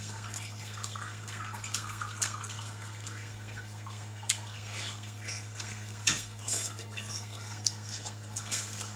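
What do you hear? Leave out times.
Eating sounds.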